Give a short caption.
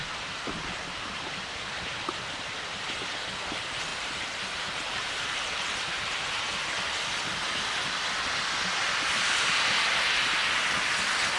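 LMS Black Five 4-6-0 steam locomotive No. 5025 drifting in slowly with a steady hiss of steam from its open cylinder drain cocks, growing louder as it approaches.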